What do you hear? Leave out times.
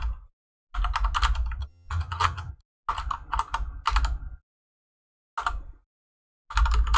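Typing on a computer keyboard: several quick bursts of keystrokes separated by short pauses.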